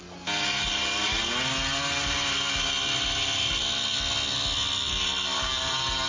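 Electric power tool cutting out part of a car's inner wheel-arch guard to make room for the snorkel hose: it starts suddenly with a rising whine as it spins up, then runs steadily at speed, with a slight change in pitch near the end as the load changes.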